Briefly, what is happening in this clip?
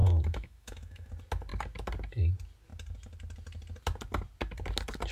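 Typing on a computer keyboard: an irregular run of quick key clicks as a sentence is typed out.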